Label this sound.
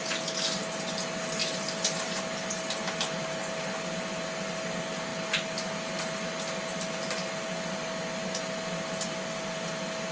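pouring liquid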